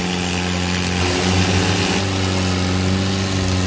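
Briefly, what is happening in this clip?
Thai longtail boat's exposed inboard engine, mounted on the stern pivot with its long propeller shaft, running.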